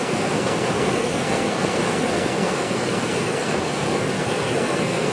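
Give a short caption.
A river in flood after heavy rain.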